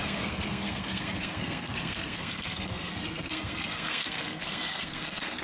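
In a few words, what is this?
plastic bag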